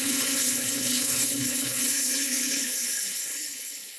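Belt sander grinding rusted steel of a pistol part, a steady motor hum under a high hiss. The hum drops out about two seconds in and the sound dies away as the sander winds down.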